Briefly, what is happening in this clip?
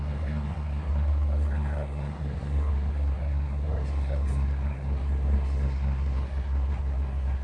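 Steady low rumble of nearby highway traffic, continuous and without a break.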